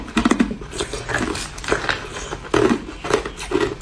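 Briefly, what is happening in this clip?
Hard clear ice cubes being chewed in the mouth, a close, busy run of crisp cracks and crunches throughout.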